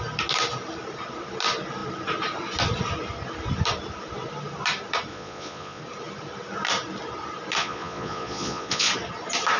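Corrugated plastic pop tube toy being bent into a ring and stretched, its ridged sections snapping in and out with sharp irregular clicks, roughly one a second.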